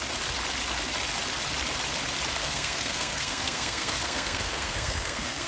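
Running water in a garden water feature, a steady even rush with no break.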